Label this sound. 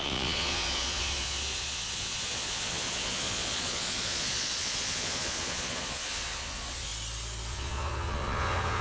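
air compressor engine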